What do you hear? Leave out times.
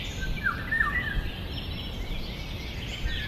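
Birds-chirping ambience playing in a virtual reality scene: small birds twittering in short, high, overlapping calls.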